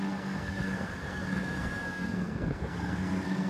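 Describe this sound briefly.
Snowmobile engine running steadily under way on a trail, its pitch rising a little and dropping back a couple of times.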